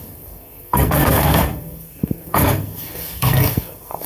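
Wooden spoon scraping and knocking against a nonstick pan of curry, three times about a second apart, the first the longest.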